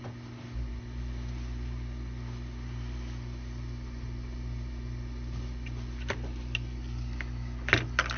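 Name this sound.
hot air station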